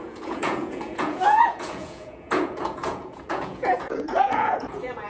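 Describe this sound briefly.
Several women's voices talking over one another, with short sharp clacks of plastic party cups being flipped and tapped down on a table.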